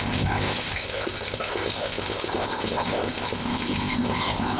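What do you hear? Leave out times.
Water running steadily from an outdoor tap into a plastic basin.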